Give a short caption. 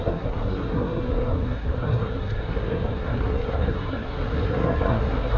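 Wind rush and road rumble picked up by a handlebar-mounted action camera on a moving bicycle, steady throughout.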